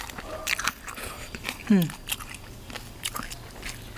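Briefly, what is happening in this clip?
Close-miked eating of a spicy Thai chicken-feet salad with instant noodles: a run of sharp crunches and wet chewing.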